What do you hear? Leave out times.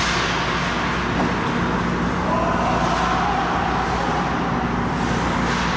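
Hockey skate blades carving and scraping on the ice over steady rink noise.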